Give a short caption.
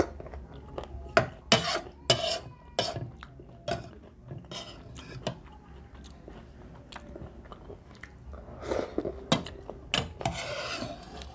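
Eating sounds: a plastic spoon clicking and scraping against a ceramic ramen bowl, with chewing and sips of broth between scoops. The clicks come irregularly, a few of them sharp and loud.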